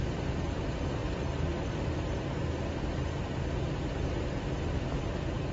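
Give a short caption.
A vehicle engine idling steadily, a low even hum with no change in speed.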